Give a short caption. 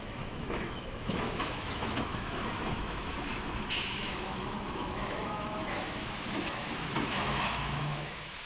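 Narrow-gauge steam train running on the rails, a steady rumble with the wheels clicking and knocking over the rail joints.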